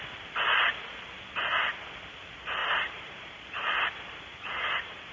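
Barn owl giving its hissing snore call: six short, breathy rasps, evenly spaced about one a second.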